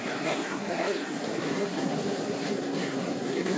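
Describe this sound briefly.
Several large-scale RC cars' small two-stroke petrol engines running together, idling and revving with overlapping, wavering pitches.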